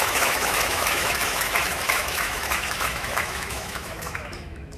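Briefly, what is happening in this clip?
Audience applauding.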